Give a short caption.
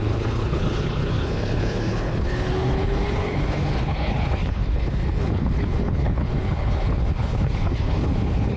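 Road vehicle under way.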